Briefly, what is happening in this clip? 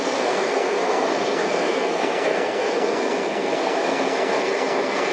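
Steam train running past on the rails.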